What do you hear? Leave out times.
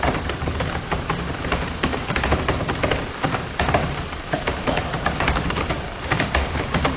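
Computer keyboard typing: a faint, quick, irregular run of key clicks.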